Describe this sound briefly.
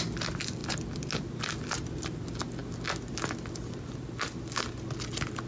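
Homemade paper-and-tape pop-it fidget toy being pressed with the fingers: a long run of faint, irregular crinkly clicks as the paper bubbles flip in and out. Made of paper, the bubbles give only a small pop rather than a real pop-it snap.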